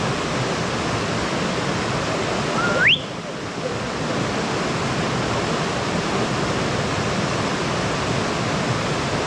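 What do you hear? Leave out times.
Steady rushing of water spilling over a small rocky cascade in a shallow creek.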